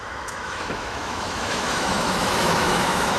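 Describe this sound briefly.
A JR limited express electric train passing on the track.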